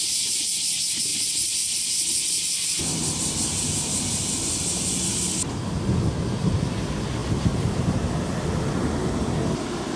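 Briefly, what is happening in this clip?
Loud, dense chorus of cicadas, a steady shrill buzz. Just past the two-thirds mark it gives way to a broad, lower rumble of road traffic and wind.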